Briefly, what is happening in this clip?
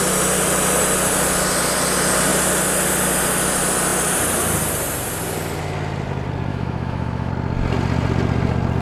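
Wood-Mizer LT40 band sawmill sawing through a large pecan log, its engine running steadily under load with a loud, hissing cutting sound.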